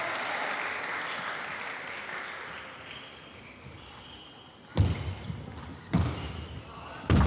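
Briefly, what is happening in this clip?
Table tennis play.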